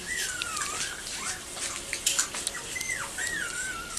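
Six-week-old Yorkipoo puppy whimpering: a string of thin, high, wavering whines, four or five in all, the longest lasting about a second near the start.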